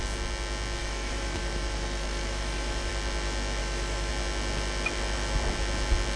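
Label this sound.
mains hum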